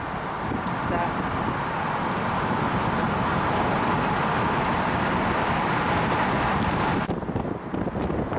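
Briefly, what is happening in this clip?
Wind and road noise in an open-top convertible at highway speed, with wind buffeting the microphone.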